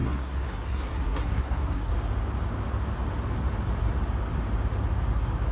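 Diesel engine drone of a departing Class 158 and Class 153 diesel multiple unit, fading as the train pulls away, over a steady low rumble. The engine note dies away about half a second in.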